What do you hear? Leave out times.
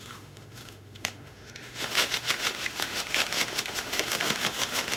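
Foil-lined Takis chip bag being torn open: scattered crackles.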